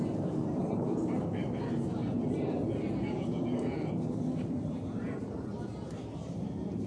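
Loud, steady low rumble of indoor arena ambience with faint, indistinct voices in the background.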